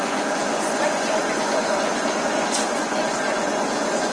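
Electric multiple-unit suburban train standing at the platform, its onboard equipment humming steadily with several held tones.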